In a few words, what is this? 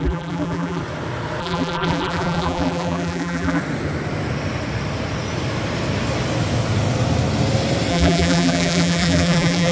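bus engine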